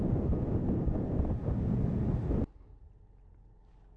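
Wind blasting the microphone over the rush of water from a fishing boat running fast under outboard power. It cuts off suddenly about two and a half seconds in, leaving a much quieter, faint steady background.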